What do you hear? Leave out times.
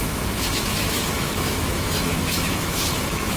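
Soft, scattered rustles and squishes of gloved hands scooping minced pheasant filling and pinching dumpling wrappers shut, over a low steady hum.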